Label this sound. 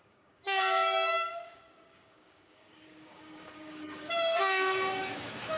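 train horn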